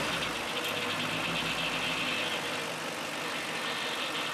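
BMW M62 4.4-litre V8 running at idle just after being started, its throttle body freshly cleaned and refitted and the vacuum hose reconnected.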